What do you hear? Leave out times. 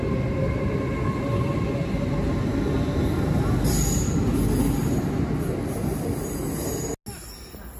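GWR Hitachi Intercity Express Train (Class 80x) moving alongside the platform. Its wheel-and-rail rumble grows steadily louder, with steady electric whines and one whine that slowly rises in pitch.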